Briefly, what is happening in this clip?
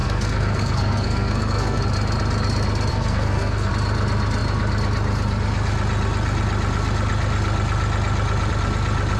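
Valmet 65 tractor's diesel engine running steadily, heard up close from the driver's seat.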